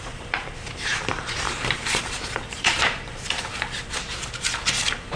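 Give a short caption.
Pages of a crochet pattern book being turned by hand.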